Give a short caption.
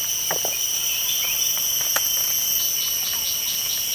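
Steady high-pitched drone of insects, with scattered short clicks and snaps of leaves and stems as java plums are plucked from a cut branch, and a few brief bird chirps.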